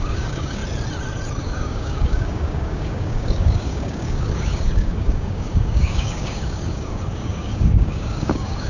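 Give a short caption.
Radio-controlled rock crawler's electric motor and gears whining in uneven throttle bursts as it crawls over rocks, over a low rumble of wind buffeting the microphone.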